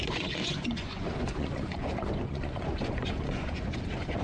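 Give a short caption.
Wind buffeting the microphone of a camera mounted on a Moth sailing dinghy under way, over water rushing along the hull, with a couple of brief louder hisses.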